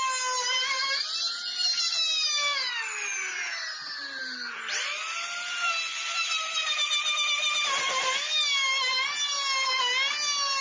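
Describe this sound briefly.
Electric plunge router cutting into a wooden window-frame piece. Its high motor whine dips in pitch again and again as the bit bites into the wood and bogs down under load.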